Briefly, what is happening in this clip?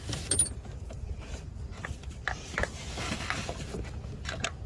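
Irregular metallic clicks and clinks of a ratchet and socket extension being worked by hand down a spark plug well under a wiring harness.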